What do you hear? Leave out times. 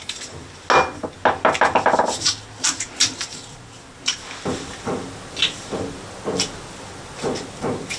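Bathroom tap running into a washbasin with water splashing as a face is rinsed.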